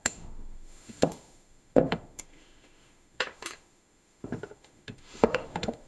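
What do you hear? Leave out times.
Rusty steel roller chain and hand tools clinking and rattling against a small steel vise as the chain is handled and its master link worked at: irregular sharp metallic clicks and taps, some in quick clusters.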